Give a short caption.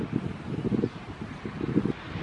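Wind buffeting the camera microphone in uneven gusts.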